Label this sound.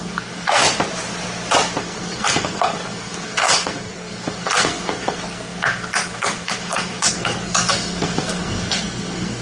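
slime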